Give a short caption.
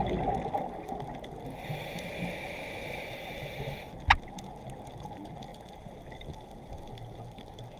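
Muffled underwater sound through a camera housing.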